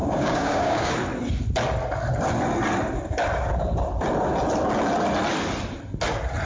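Skateboard wheels rolling over stone paving tiles and up a concrete ramp, a steady rolling rumble broken by three brief drops.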